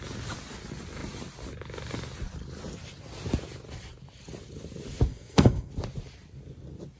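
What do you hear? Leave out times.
Maine Coon cat purring steadily, a soft low rumble. A few short bumps cut through it.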